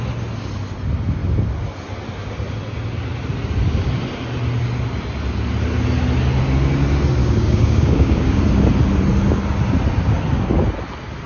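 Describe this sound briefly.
Road traffic passing with a loud, steady engine drone. A New Flyer XD40 Xcelsior diesel transit bus pulls up.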